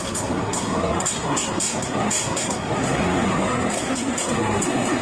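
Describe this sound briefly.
Locomotive-hauled train approaching along the station tracks, its noise building steadily.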